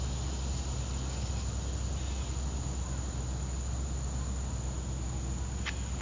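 Insects buzzing steadily in one high-pitched drone, over a steady low rumble. A single sharp click about five and a half seconds in.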